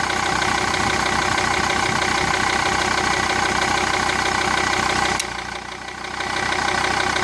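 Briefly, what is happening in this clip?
Jeep Grand Cherokee 2.7 CRD five-cylinder turbodiesel idling, with a steady whine of several high tones over the engine noise, the symptom shown of a viscous heater problem.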